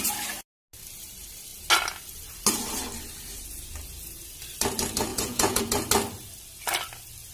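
Peanuts frying in hot oil in a kadhai, with a steady sizzle, and a metal slotted spoon scraping and clinking against the pan and a steel bowl as the peanuts are lifted out. There is a short break of silence just under half a second in, and the sound drops off near the end.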